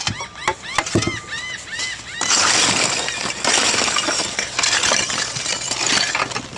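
Clay barrel roof tiles knocking, clattering and scraping against one another for several seconds, with sharp clicks from tiles being set down at the start. A short run of high repeated chirps is heard early on.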